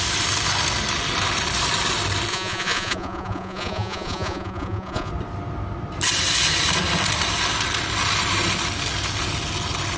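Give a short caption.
Handheld fiber laser welder (Raycus 1000 W source) welding a seam in steel sheet.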